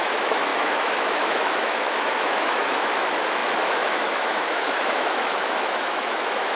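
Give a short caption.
Fast, broken river water rushing steadily over rocky riffles close by.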